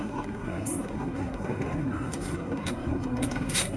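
Steady road and engine noise of a Honda car heard from inside the cabin while driving, a low continuous rumble.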